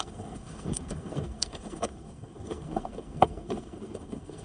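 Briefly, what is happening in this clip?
Scattered light clicks, taps and rattles of a plastic cover and its fasteners being handled and fitted under a motorcycle.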